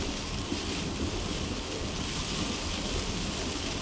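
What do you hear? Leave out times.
Heavy rain on a car driving along a highway: a steady rush of rain and spray over low tyre and road rumble.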